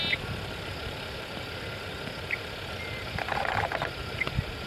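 Outdoor ambience on open prairie: a faint, steady low wind rumble, a brief high bird chirp right at the start, and a short cluster of crisp crackling clicks about three and a half seconds in.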